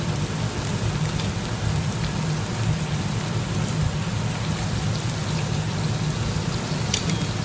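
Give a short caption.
Meat and onion sizzling steadily on a hot grill pan, over a steady low hum, with a few faint clicks of utensils.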